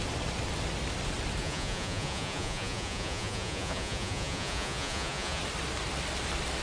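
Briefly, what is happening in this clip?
Steady rain falling, an even hiss that does not let up.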